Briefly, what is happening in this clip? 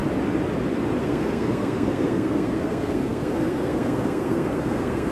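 Steady, unbroken roar of ocean surf, low in pitch and even in loudness.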